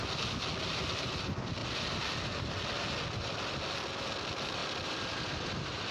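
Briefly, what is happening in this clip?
Honda Forza 300 scooter's single-cylinder engine running steadily at road speed, with wind rushing over the microphone.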